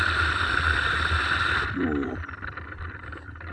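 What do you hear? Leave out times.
SUNGOLDPOWER 2200 W electric pressure washer running loudly while spraying through a rotating wash brush on a car's bodywork.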